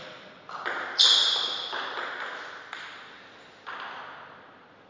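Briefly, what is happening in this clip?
Table tennis ball bouncing on the table and struck by the bats in a rally: a string of sharp, ringing clicks at uneven spacing.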